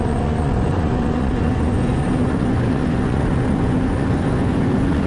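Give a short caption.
Motorcycle under way at road speed: a steady rush of wind on the microphone with the engine's drone underneath.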